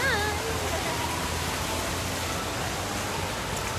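Ornamental fountain's vertical water jets splashing into their pool: a steady, even rushing of water.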